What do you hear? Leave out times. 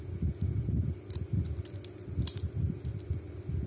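A Master dial combination padlock being handled and its dial slowly turned in the fingers: low rubbing and bumping of hands on the lock, with a few faint sharp metal clicks scattered through, over a low steady hum.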